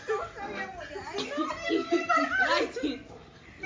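Several women's voices talking over one another and laughing, with a lull about three seconds in.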